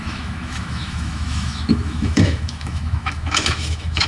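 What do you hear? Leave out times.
Scattered light clinks and knocks of small metal transmission parts being handled on a workbench.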